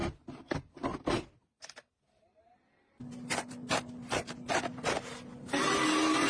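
Hard plastic kitchenware clicking and knocking as it is handled and fitted together, in two bunches of sharp clicks with a short quiet gap between. Near the end a cordless wet floor cleaner starts running, a loud steady motor whine.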